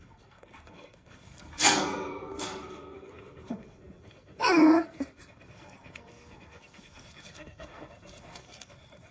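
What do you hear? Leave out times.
Three-week-old Border Collie puppies scrabbling and rustling on their bedding.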